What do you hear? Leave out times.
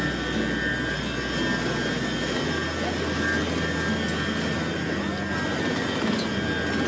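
Running noise inside a moving electric commuter train carriage: a steady rumble and hiss.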